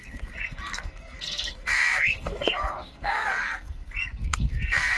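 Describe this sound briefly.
A flock of house crows cawing over and over, harsh calls coming one after another and overlapping.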